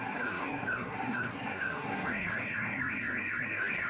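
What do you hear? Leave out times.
Car alarm sounding and cycling through its tones.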